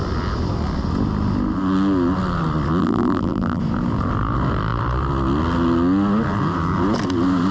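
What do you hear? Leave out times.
Motocross bike engine revving hard and falling back again and again, its pitch climbing as it accelerates and dropping through shifts and braking, several times over.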